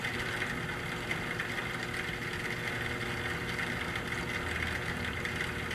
Motor on Boiler.
This is the sound of a small motor (water pump) on a boiler. Recorded in stereo with a Sony PCM-D100.